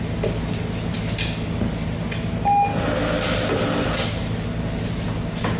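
One short beep from a Treat & Train remote-controlled treat dispenser, the tone that tells the dog a food reward is coming, followed by about a second and a half of rattling. A few faint taps come before it.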